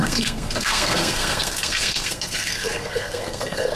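Water from an electric well pump's hose pouring and splashing into a clay jug and a stone trough as the jug is rinsed. There is a faint rising tone near the end.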